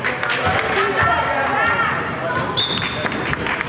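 Indoor basketball game sounds in a hard, echoing gym: voices calling out over repeated ball bounces and footfalls on the hardwood court, with a short referee's whistle blast about three seconds in.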